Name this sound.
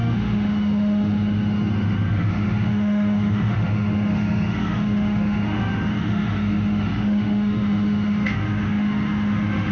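rock band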